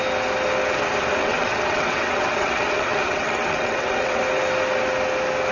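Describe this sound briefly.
Vintage film projector running: a steady mechanical whirr with fast fine clatter and a faint hum.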